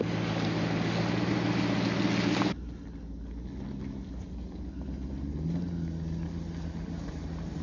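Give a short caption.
Off-road 4x4 engines running at low speed on a dirt forest track.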